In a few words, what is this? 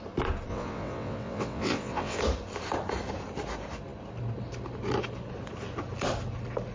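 leather boot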